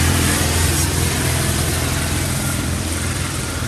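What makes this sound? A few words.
vehicle engine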